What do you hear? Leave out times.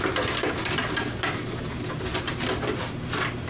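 A microfiber cloth wiping a detail spray coat onto the hard polycarbonate body of a Redcat Gen8 RC crawler, with irregular light clicks, taps and rubbing as the truck is handled and turned.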